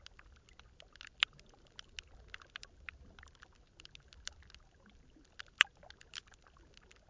Trachilos, Crete, underwater activities
underwater click'n'crack